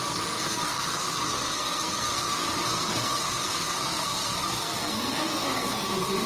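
A 00 gauge model train running on the layout track, a steady hiss with a constant whine.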